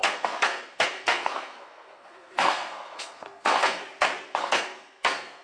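.40-calibre semi-automatic pistol firing rapid shots in quick groups of two to four, about fifteen in all, with a pause of over a second after the first four. Each report has a short echo.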